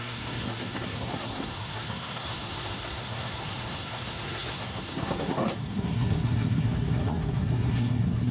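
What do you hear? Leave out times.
2000 Chevy Silverado engine idling through Pacesetter shorty headers and a Flowmaster 40 Series muffler, with the exhaust dumped ahead of the rear axle: a steady, fast-pulsing low exhaust note.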